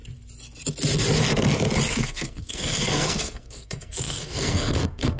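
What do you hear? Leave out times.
Fingers digging into packed humidifier-grown freezer frost, scraping and crunching as chunks break loose.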